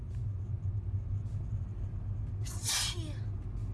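Car interior noise while driving: a steady low drone of engine and tyres. About two and a half seconds in, a short, loud burst of breath and voice from someone in the car, falling in pitch as it ends.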